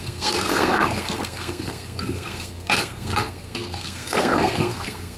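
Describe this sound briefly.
A steel ladle stirs potatoes and peas in a large metal cooking pot, scraping through the food and clinking against the pot's sides.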